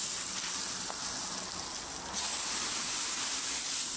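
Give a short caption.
Melted fat sizzling on a hot flat-top griddle as slices of white bread are laid into it.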